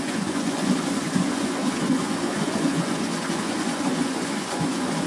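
Steady rushing background noise with a faint low hum underneath, even throughout, with no distinct events.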